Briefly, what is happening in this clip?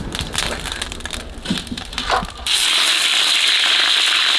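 Scattered crackles and pops from hot oil in an iron wok over a fire.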